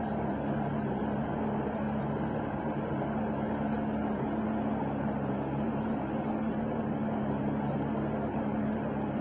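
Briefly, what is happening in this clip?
Boat motor running steadily at low speed, a constant low-pitched hum over engine and water noise.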